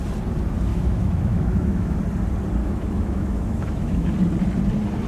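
Steady low rumble of jet airliner engines at an airport, with gusts of wind on the microphone.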